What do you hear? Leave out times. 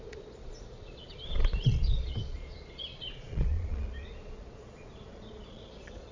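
Songbirds singing and chirping in woodland, with many short phrases overlapping.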